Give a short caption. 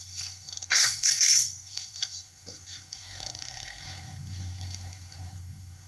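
Plastic syringe knocking and scraping against the rim of a small tin of finishing oil while oil is drawn up: a couple of light clicks.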